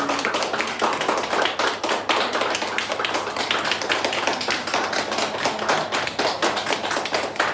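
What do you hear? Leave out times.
A small audience applauding.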